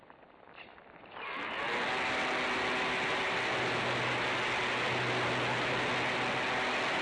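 Electric motor and propeller of a model aeroplane heard from a camera on board, over wind rush; a little under one and a half seconds in, the motor is powered up and the sound jumps to a loud, steady whir that holds.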